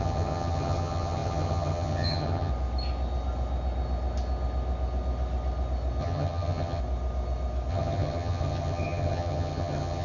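An NJ Transit commuter train's diesel locomotive runs alongside the platform. It makes a steady low rumble with an even, rapid pulse, which grows a little louder near the end.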